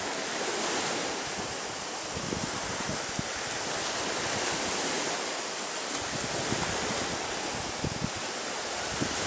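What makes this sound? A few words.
wind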